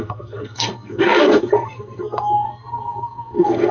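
A handbag being opened by hand: a sharp click just under a second in, then a short rasp of its zipper being pulled open, with small handling sounds around it.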